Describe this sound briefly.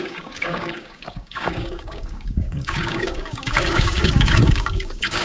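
Water from a hose pouring into a large aluminium cooking pot that is already partly full, the stream splashing into the water inside.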